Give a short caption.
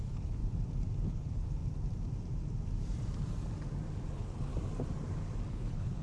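A car driving along a road, heard from inside the cabin: a steady low rumble of engine and tyres.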